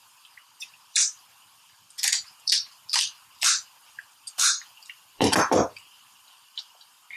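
Kitchen scissors snipping through cooked seafood shells: about six short, sharp snips roughly half a second apart. Then, about five seconds in, comes a louder cluster of cracks and knocks.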